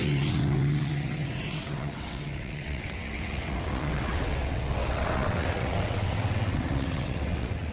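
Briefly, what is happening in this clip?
Motor traffic passing close by.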